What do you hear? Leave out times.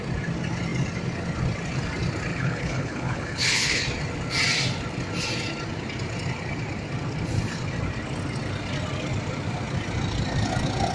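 Diesel locomotive engine running with a steady low rumble as the locomotive creeps forward.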